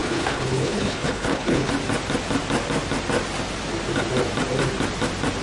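Graphite pencil scratching across hot-pressed watercolour paper in quick, short strokes, about three or four a second, as fine grass blades and fur are flicked in.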